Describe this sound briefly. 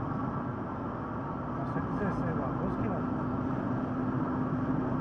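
Car engine and tyre noise heard from inside the cabin while driving on the highway.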